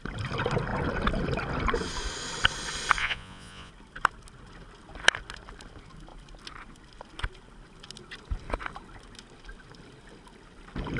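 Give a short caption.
Scuba diver breathing through a regulator underwater: several slow breaths, each a swell of noise ending in a rush of exhaled bubbles, with scattered sharp clicks in between.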